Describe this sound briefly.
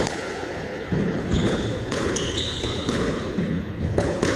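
A squash rally: the ball is struck by rackets and smacks off the walls about a dozen times, each hit ringing in the court's echo. Short high squeaks, from shoes on the wooden floor, come in several places.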